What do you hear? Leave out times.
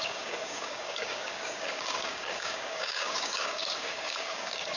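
Close-up mouth sounds of people eating crunchy fried food.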